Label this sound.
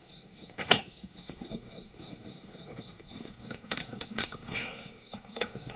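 power drill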